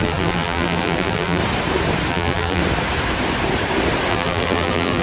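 Steady rush of surf washing onto a beach, an even hiss with no distinct events.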